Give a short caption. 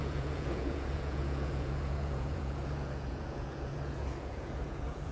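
Motorboat engine running out on the river, a steady low drone.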